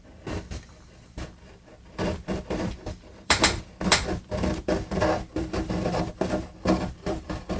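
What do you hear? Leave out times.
Hands working a small glue applicator along a guitar's binding channel.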